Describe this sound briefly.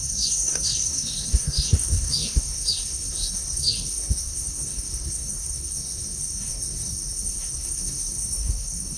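Steady, high-pitched drone of insects such as crickets.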